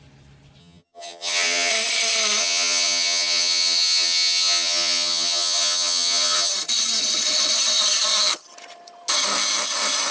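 Milwaukee cordless power tool cutting through a rusted exhaust pipe to take off the old muffler, with a steady whine under the noise. It runs for about seven seconds, stops briefly, then cuts again for about a second and a half.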